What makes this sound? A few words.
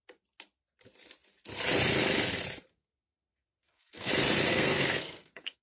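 sewing machine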